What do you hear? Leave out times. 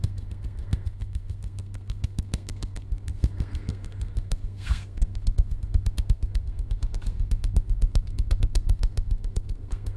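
Bare hands rubbing, swishing and fluttering close in front of a microphone: fast, dry skin-on-skin rubbing in uneven stretches with short lulls, over a steady low hum.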